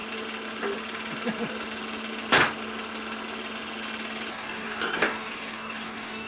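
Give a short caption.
Film projector running with a steady whirring hum.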